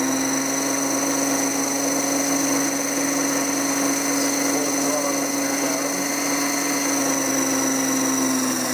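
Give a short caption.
Sewing machine motor spinning a ping-pong ball on a bearing and shaft assembly.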